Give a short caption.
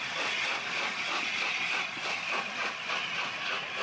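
LNER A4 Pacific 60019 'Bittern', a three-cylinder steam locomotive, passing close at speed.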